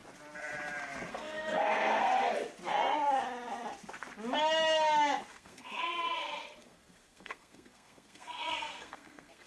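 Dman sheep bleating, about seven calls one after another. The loudest is a longer call about four and a half seconds in that rises and falls in pitch.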